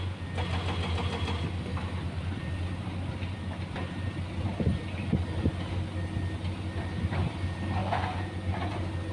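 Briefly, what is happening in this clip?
Heavy earthmoving machinery, an excavator and dump truck working, giving a continuous diesel engine drone with a steady low hum.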